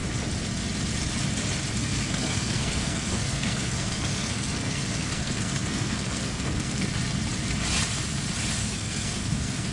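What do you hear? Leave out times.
Cooked egg noodles hitting a skillet of hot browned butter.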